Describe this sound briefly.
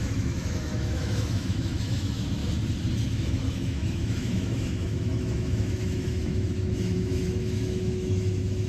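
Freight train cars rolling past close by, a steady loud rumble of steel wheels on rail, with a faint steady whine above it.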